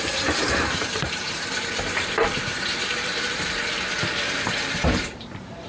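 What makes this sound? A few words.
water tap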